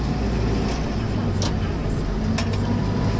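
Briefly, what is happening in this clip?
Tractor engine running steadily under load while pulling a mounted reversible plough through the soil.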